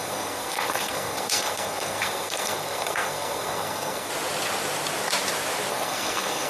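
Light clicks and taps of paper and sticker sheets being handled on a desk, four sharper ones standing out, and a faint paper rustle near the end.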